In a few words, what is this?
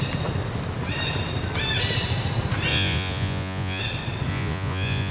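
bird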